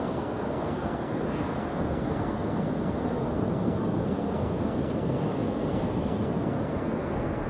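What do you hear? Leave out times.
Black Sea surf: small waves breaking and washing up over a flat sandy beach in a continuous rush of water and foam, swelling a little as each wave runs in.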